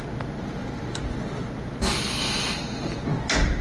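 Automatic tool change on a Kitamura MyCenter 4XV vertical machining center: a few light clicks, a sudden hiss of air about halfway through, then sharp mechanical clunks near the end as the tool is swapped into the spindle. It runs without trouble.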